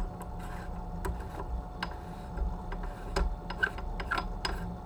Sound effects > Other mechanisms, engines, machines
COMAv-Blue Snowball Microphone, MCU Projector, Film, 8mm, Super 8, Focus Lens, Unscrew, Screw Nicholas Judy TDC
Bell and Howell 8mm-Super 8 film projector focus lens being unscrewed and screwed with squeaks.
8mm, Blue-brand, Blue-Snowball, film, film-projector, focus-lens, foley, projector, screw, squeak, super-8, unscrew